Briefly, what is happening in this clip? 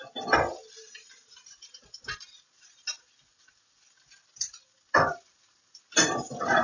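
A spatula scraping and knocking against a frying pan while working a Maggi noodle-and-egg mixture. It comes in bursts.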